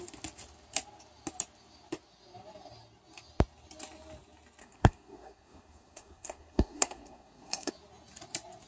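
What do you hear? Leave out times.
Peach-faced lovebird biting through paper with its beak: a quick, irregular run of sharp, crisp clicks as it snips strips from the sheet. This paper-cutting is the nest-building behaviour usually seen in females.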